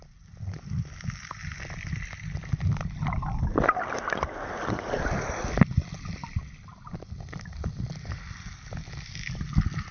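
Sea water moving around a phone held underwater: a muffled low rumble with gurgling and scattered small clicks.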